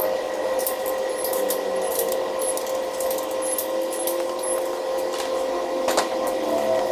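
Light metallic clicks and taps as pushrods are slid through an LS3 cylinder head and dropped into the lifter cups, with one firmer tap about six seconds in. A faint steady hum runs underneath.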